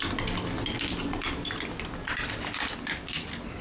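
Irregular sharp crunches of hard, spicy-coated peanuts being bitten and chewed.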